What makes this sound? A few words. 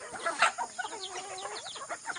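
chicken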